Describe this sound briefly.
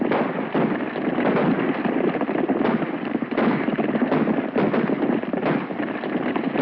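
A group of horses galloping, their hooves making a dense, continuous clatter, with sharp cracks of gunfire among them.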